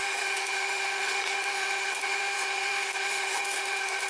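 A faint steady whine with a high hiss underneath, and a few light ticks of a wire whisk against the steel pot as malt extract is stirred in.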